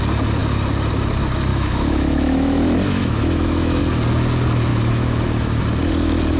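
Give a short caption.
Dual-sport motorcycle engine running under way, its pitch dipping and rising with the throttle several times.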